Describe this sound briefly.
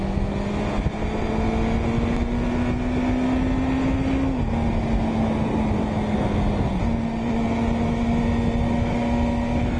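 Suzuki Bandit 600's inline-four engine running under way, heard from on the bike.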